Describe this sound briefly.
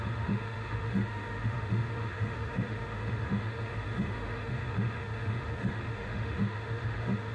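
Voron 3D printer running a print: a steady hum of its fans and stepper motors.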